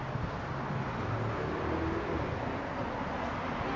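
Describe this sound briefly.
Street traffic.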